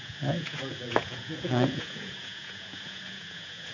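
Steady high-pitched insect chorus in the background, with a single sharp click about a second in.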